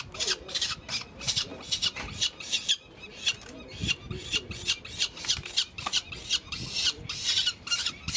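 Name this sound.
falcon chick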